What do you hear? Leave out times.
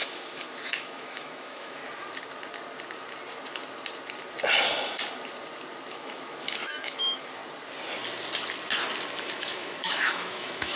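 Buldak yakisoba instant noodles sizzling in a frying pan, with scattered small clicks.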